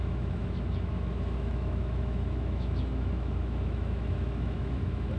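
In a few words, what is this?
train horn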